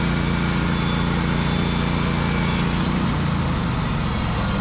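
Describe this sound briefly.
Kohler gas engine of a Wood-Mizer LT15 portable band sawmill running steadily while the band blade saws through a pine log.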